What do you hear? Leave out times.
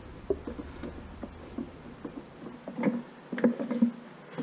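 Irregular plastic clicks and knocks from a hand-operated gear oil pump being worked, forcing new gear oil through a hose into an outboard's lower unit.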